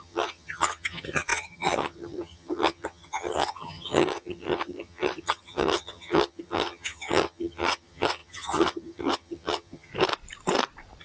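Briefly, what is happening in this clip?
Slab of frozen sweet green ice being bitten and crunched between the teeth, a rapid run of sharp cracks and crunches with chewing.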